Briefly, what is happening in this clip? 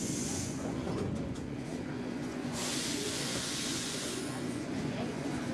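Stockholm Metro C15 train standing at a station, its steady low hum running throughout.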